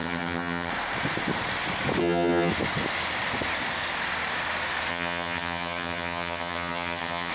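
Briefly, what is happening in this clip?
Two coupled Class 165 diesel multiple units pulling into the platform and coming to a stand, their underfloor diesel engines running under a steady rushing noise.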